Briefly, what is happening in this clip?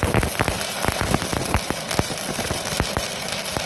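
Stick-welding arc from a Multipro VRD MMA 400 A-MZ inverter welder running a 4 mm electrode at about 157 amps, crackling and sizzling with dense sharp pops.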